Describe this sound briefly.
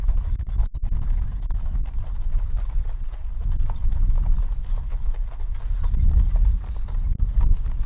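Horse hooves clip-clopping on a gravel road as harnessed draft horses pull covered wagons past, over a heavy low rumble of the passing wagons.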